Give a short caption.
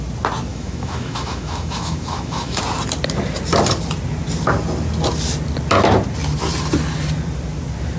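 Masking tape being handled on a canvas: faint scattered rustles, scrapes and taps as a strip is pulled, torn and pressed down.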